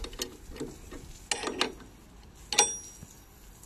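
A few scattered metallic clicks and clinks of hand tools and parts on a VW Kombi engine during belt adjustment; the loudest clink, near three seconds in, rings briefly.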